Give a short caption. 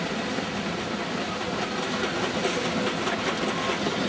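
Steam locomotive and train running on the rails with a steady rumble and clatter.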